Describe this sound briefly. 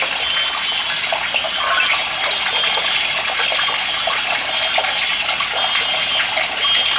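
Steady, dense outdoor hiss.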